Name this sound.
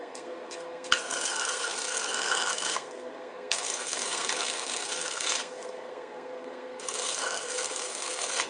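arc welder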